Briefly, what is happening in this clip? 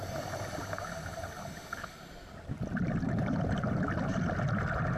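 Scuba diver breathing through a regulator underwater: a short hissing inhale.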